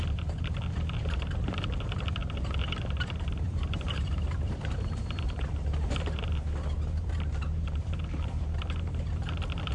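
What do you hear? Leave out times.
Off-road SUV driving slowly along a rocky dirt trail: a steady low rumble of engine and drivetrain, with tyres crackling and crunching over loose gravel and rock.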